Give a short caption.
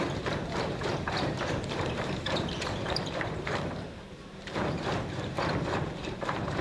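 Many dancers' sneakered feet landing and stamping on the stage floor in a quick, rhythmic patter of thuds.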